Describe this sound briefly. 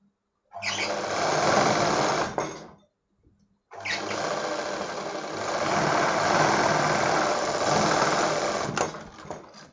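Sewing machine stitching in two runs.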